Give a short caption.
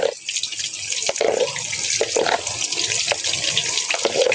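Banana fritters deep-frying in a pan of hot oil: a steady, dense sizzling hiss full of fine crackles, with a few louder stretches where the frying flares.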